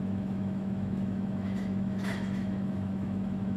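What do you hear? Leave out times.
Steady mechanical hum of a running motor, with a few sharp knocks and clicks scattered through it.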